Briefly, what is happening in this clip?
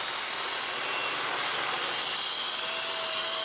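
A fire truck's mechanical siren winding down.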